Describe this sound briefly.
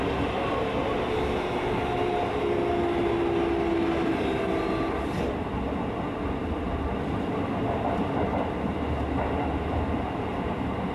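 Toyo GTO-VVVF inverter of a Hokuso 7300 series commuter train, heard from inside the car right above the main controller.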